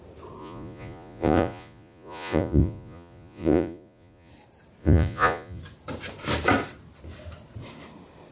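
Wooden boards knocking and scraping against each other as they are handled and fitted into a shoe rack's frame: a string of irregular knocks, the loudest about one and a half and three and a half seconds in.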